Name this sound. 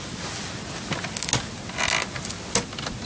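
disc caddies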